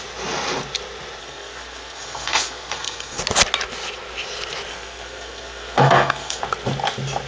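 A few sharp knocks and taps of handling, the loudest about three and a half seconds in and again about five and a half seconds in, followed by a few lighter ticks.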